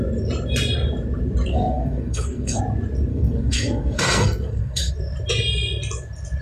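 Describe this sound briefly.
Stainless-steel dishes clinking as a small steel bowl of curry gravy is poured over rice and set back down.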